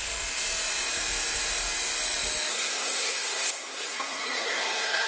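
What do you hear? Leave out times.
Abrasive chop saw cutting through steel bar stock with a steady grinding hiss.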